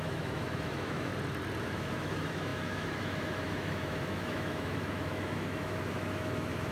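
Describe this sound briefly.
Riding lawn mower's engine running steadily while mowing grass.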